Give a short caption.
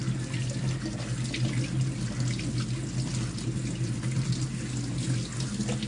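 Tap water running steadily from a spray-head faucet onto chopped banana blossom in a plastic basket over a stainless steel sink, while hands rub and squeeze the pieces to rinse out the salt and bitterness.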